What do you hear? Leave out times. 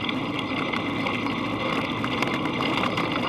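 Dune buggy engine running steadily while driving on a dirt road, with road and rattle noise and a few sharp knocks from bumps.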